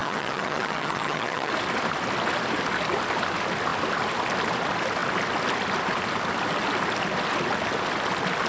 種瓜坑溪, 成功里, Puli Township - Brook
Brook
Zoom H2n MS+XY